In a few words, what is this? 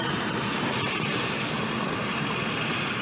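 ambient noise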